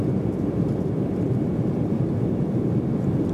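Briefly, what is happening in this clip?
Steady cabin noise inside an Embraer E190 in flight: the rush of air over the fuselage mixed with the drone of its underwing GE CF34-10E turbofan engines, heard from a window seat. The noise is deep and even, without bumps or knocks.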